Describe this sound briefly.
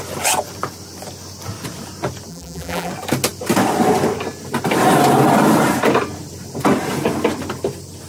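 An area rug being handled on a laminate floor: footsteps, rustling and the rug dragging and flapping as it is lifted and folded back, with scattered knocks.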